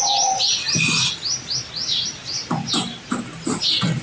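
A small bird calling a fast run of short, falling chirps, about five a second, for the first two and a half seconds, faint in the background. A few faint clicks follow near the end.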